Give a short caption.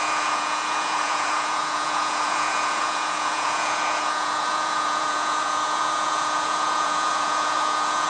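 Hand-held hot-air dryer blowing steadily at close range to dry freshly dabbed leather paint, a rushing airflow with a constant motor whine.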